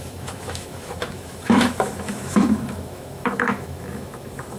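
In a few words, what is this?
plastic fitting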